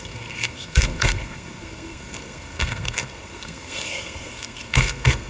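Sticky slime with beads mixed in being pulled and squeezed by hand, giving sharp clicks and pops in pairs about a third of a second apart: about half a second in, fainter around two and a half seconds in, and again near the end.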